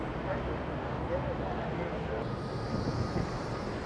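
City street noise: a steady rumble of traffic with faint voices of passers-by. A higher hiss joins about halfway through.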